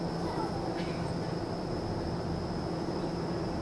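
Indoor skydiving vertical wind tunnel running at flying speed: a loud, steady roar of rushing air and fans, with a constant low hum and a thin high whine over it.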